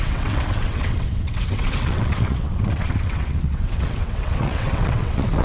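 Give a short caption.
Wind buffeting an action camera's microphone during a fast mountain-bike descent on a wet downhill trail, with tyre and trail noise and scattered knocks and rattles from the bike over rough ground.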